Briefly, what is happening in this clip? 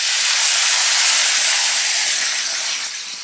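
Food sizzling hard in a hot iron sukiyaki pot.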